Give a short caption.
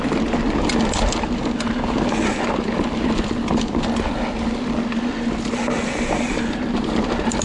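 Santa Cruz Hightower LT mountain bike riding down a dirt singletrack: tires rolling over dirt and leaf litter with a steady hum, and the bike clattering sharply over bumps several times.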